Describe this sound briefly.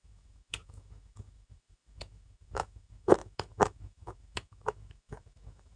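Close-miked eating sounds: a person chewing a mouthful of rice and lentil curry eaten by hand, with many sharp, irregular mouth clicks and smacks.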